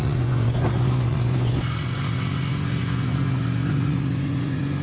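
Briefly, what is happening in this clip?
Engine of a small ridden motorbike-type vehicle running under way.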